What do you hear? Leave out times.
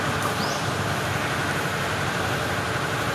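Steady outdoor forest background noise, an even hiss with no clear single source.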